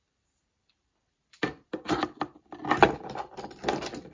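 Plastic parts of a Transformers action figure clicking and rattling in the hands as the toy is folded and manipulated. The clatter starts suddenly after more than a second of near silence and goes on as a dense run of small clicks.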